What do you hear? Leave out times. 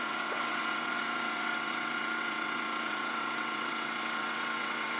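Champion 27-ton log splitter's gas engine running steadily while the splitter is worked.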